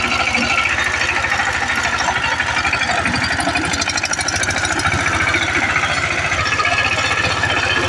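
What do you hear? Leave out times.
Single-cylinder diesel engine of a walking tractor running with a fast knocking beat while its rotary tiller churns soil.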